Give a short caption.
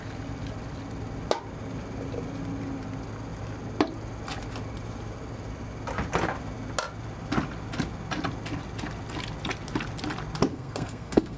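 Restaurant kitchen at work: a steady low hum under rapid runs of clattering and knocking from cookware and utensils.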